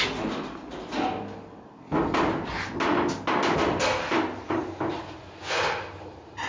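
Elevator cab travelling between floors: a low steady hum with irregular sharp knocks and clunks, about one or two a second.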